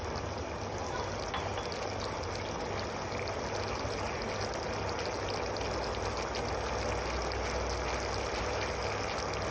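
Thin tomato-ketchup and chili sauce simmering in a pan, bubbling with a steady hiss and faint small pops.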